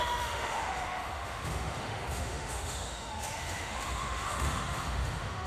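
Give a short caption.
Sounds of a volleyball game on a hardwood gym court: the ball being struck and bouncing, several short high sneaker squeaks on the floor, and indistinct voices, all echoing in the large hall.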